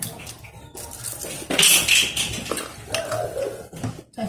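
Eating crispy fried food by hand: one loud, sharp crunch about two seconds in, followed by quieter chewing and handling noises.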